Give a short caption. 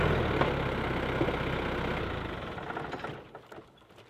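Compact tractor engine running steadily.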